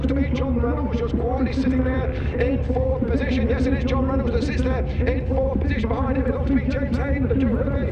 British Superbikes 2000 ... race one ... one point stereo mic to minidisk ...
Towcester, United Kingdom, 2 July 2000, 12:00